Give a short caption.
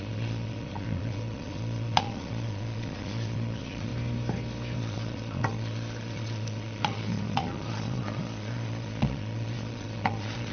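Wooden spatula stirring and scraping thick, sticky pandan biko (glutinous rice cooked in coconut cream and brown sugar) around a nonstick wok, with occasional sharp taps of the spatula on the pan. The rice is being cooked down until thick and chewy, nearly done. A steady low hum runs underneath.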